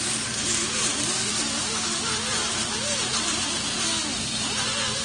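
Hand-held rotary tool burnishing a bronze torch, its whine wavering in pitch as it is pressed on and eased off, over a steady hiss and hum.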